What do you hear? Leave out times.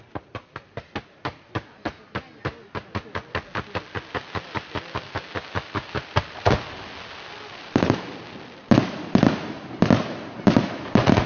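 Fireworks display.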